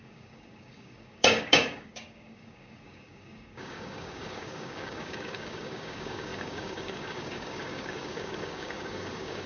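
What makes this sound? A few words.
cooking pot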